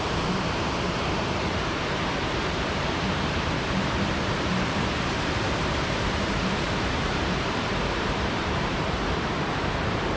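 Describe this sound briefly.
Water rushing over a river weir.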